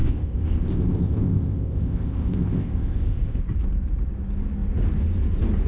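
Off-road 4x4's engine running under load close to the microphone, with a heavy rumble and knocks and rattles from the vehicle. It starts and stops abruptly.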